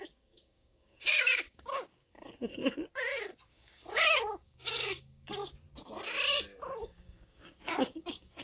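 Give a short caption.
Teacup chihuahua puppy making a string of short, high-pitched whiny vocalizations, about a dozen of them, somewhere between yowls and small growls.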